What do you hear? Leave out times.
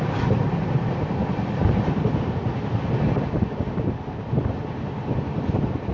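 Deccan Queen Express passenger train running on the rails, heard from aboard: a steady rumble of wheels and coaches, with a few sharp clacks of the wheels over rail joints.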